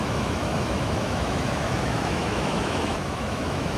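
River water rushing over rocky rapids: a steady, even rush with no break.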